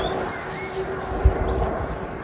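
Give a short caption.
Steady high-pitched insect trill.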